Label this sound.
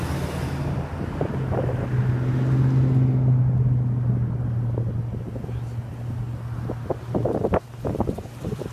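siren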